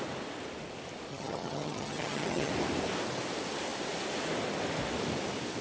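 Surf breaking and washing ashore, swelling and easing every few seconds, with wind buffeting the microphone.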